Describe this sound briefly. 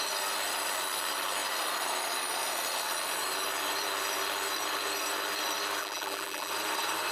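Angle grinder with a stone-cutting blade.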